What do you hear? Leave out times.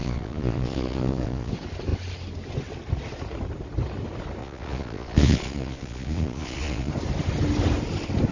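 Outboard motor of a rigid inflatable boat running at speed over a choppy sea, with heavy wind on the microphone and rushing water.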